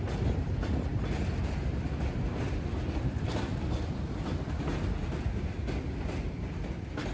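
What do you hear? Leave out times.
R42 subway train running through an elevated station without stopping.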